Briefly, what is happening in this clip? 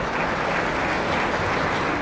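Concert-hall audience applauding steadily.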